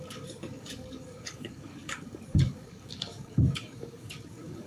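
Small wet clicks and smacks of a person eating rice and fried food by hand, scattered irregularly. Two dull low thumps, the loudest sounds, come about two and a half seconds in and a second later.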